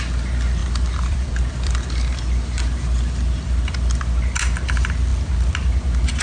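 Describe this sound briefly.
Small clicks and ticks of a screwdriver working the screws of a 2.5-inch drive's metal mounting bracket: three sharp clicks.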